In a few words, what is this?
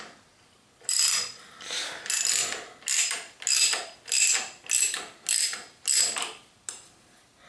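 ratchet wrench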